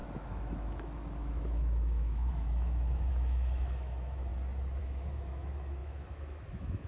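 Low rumble of a motor vehicle passing by, swelling about a second in and fading away over the next few seconds.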